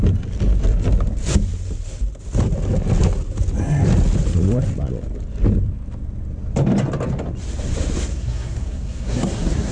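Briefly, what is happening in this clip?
Plastic rubbish bags rustling and crinkling as they are pulled about in wheelie bins, with irregular knocks and a steady low rumble of handling noise on the microphone.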